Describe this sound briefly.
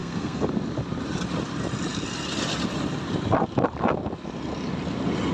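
Steady road and traffic noise while riding along a busy city road: engine, tyre and wind noise with passing motorcycles.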